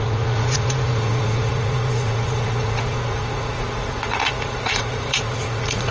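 Lens change on a Fujifilm X-E3 mirrorless camera: after a few quiet seconds, a handful of short, sharp clicks from about four seconds in as the kit lens comes off and the 7Artisans 12mm f/2.8 lens and caps are handled and clicked onto the X-mount. The loudest click comes about halfway through the run.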